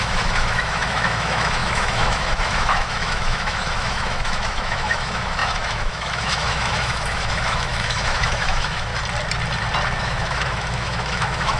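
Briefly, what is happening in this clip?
Claas Xerion 12.650 tracked tractor's big diesel engine running steadily while it pulls a Kelly chain disc harrow, with the rattle of the harrow's chains and discs in the soil. It fades as the rig moves away.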